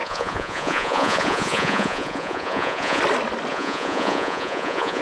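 Shallow river water rushing and splashing, with louder splashy surges about one and three seconds in.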